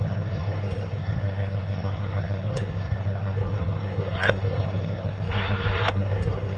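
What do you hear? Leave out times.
Diesel locomotive engine running with a steady low drone as the unit rolls slowly toward the listener.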